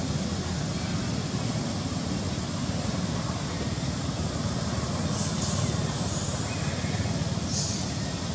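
Steady low rumbling outdoor background noise, with a few brief soft hisses in the second half.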